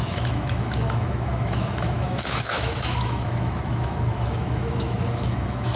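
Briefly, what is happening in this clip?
Plastic packaging of Korean seasoned nori crackling and clicking as the pack is opened and the sheets are lifted out of their plastic tray.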